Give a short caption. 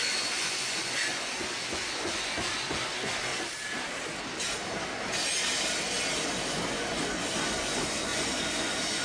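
Freight train of coal cars rolling past, with steady rumble and high-pitched wheel squeal.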